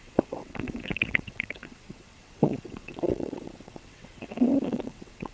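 Human stomach gurgling and rumbling, picked up by a small microphone held against the bare belly: an irregular string of gurgles and short clicks, with the strongest about two and a half and four and a half seconds in. It is the sound of the stomach digesting a recent meal and water.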